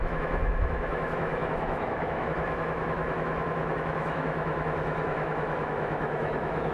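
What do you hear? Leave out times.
Tokyu 9000 series electric commuter train running at speed, heard from on board: steady motor and wheel noise with high steady tones and a rhythmic clatter from the rails.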